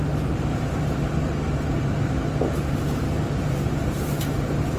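Steady low machine hum of room equipment, with a few faint handling sounds from gloved hands and a sharper brief rustle near the end.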